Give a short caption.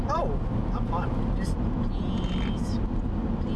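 Steady road and engine noise of a car driving at highway speed, heard from inside the cabin as a continuous low drone.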